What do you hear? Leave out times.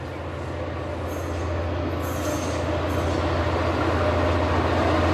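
V/Line N class diesel locomotive, its EMD two-stroke V12 droning, approaching at the head of a passenger train, with rail noise; the sound grows steadily louder as it nears.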